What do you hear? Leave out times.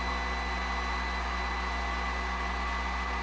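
Snapmaker 2.0 with its 10W laser module running a calibration job that burns marks on a sheet of paper: a steady fan-like hum.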